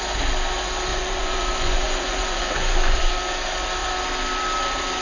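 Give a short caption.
iRobot Roomba robot vacuum running.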